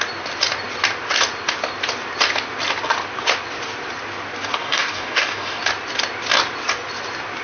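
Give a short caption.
A tarot deck being shuffled by hand.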